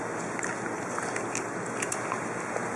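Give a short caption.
Norwegian Elkhound puppy chewing and biting off pieces of a raw carrot wedged in a rubber Kong bone.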